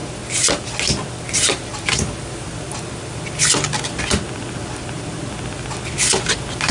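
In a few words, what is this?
trading cards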